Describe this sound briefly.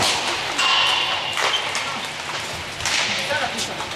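Inline hockey warm-up shots: repeated sharp cracks of sticks striking pucks and pucks hitting the boards and goal, over the rolling hiss of skate wheels on the rink floor, echoing in the domed hall.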